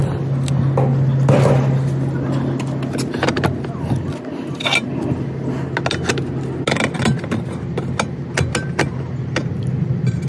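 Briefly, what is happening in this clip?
Scattered metallic clicks and clatter of hands working the metal cover and pull-out block of an outdoor AC disconnect box.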